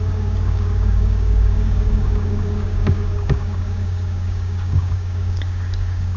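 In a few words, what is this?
computer mouse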